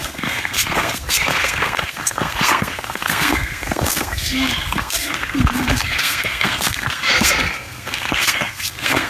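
Footsteps crunching irregularly over a thin layer of snow on rocky, gravelly ground. A couple of brief voice sounds come about four and a half and five and a half seconds in.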